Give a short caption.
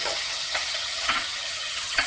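Diced onion sizzling in hot olive oil in a stainless steel pot, freshly added and starting to fry. A few light knocks come from the wooden spoon as the onion is scraped in and stirred.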